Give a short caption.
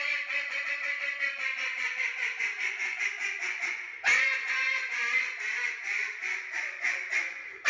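Molded Black River Duck Calls Tyrant duck call blown in long runs of rapid quacks. Each run starts loud and trails slightly down in pitch, with short breaks between runs.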